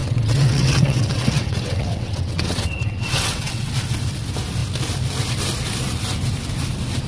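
Thin plastic bag rustling and crinkling in short irregular rustles as fried meatballs on wooden skewers are packed into it by hand, over a steady low hum.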